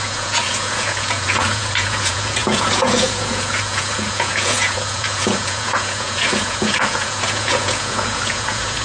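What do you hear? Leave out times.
A spoon stirring mutton pieces and masala in an aluminium pressure cooker.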